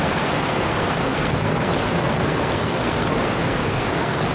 石門婚紗廣場, 富基里 Shimen District - Big waves
Big waves, sound of the waves
Zoom H4n+Rode NT4(soundmap 20120711-10 )
Shimen District, New Taipei City, Taiwan, 11 July 2012